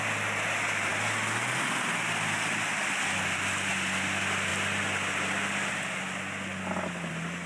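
Nissan 4x4 engine working hard under load while ploughing through a deep, water-filled mud rut, its pitch stepping up about one and a half seconds in and dipping then rising again near the end. Under it, a loud, steady hiss of churning water and mud.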